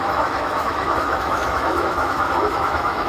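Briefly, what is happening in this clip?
Several tinplate model trains running on metal track: a steady whir and clatter of their motors and wheels.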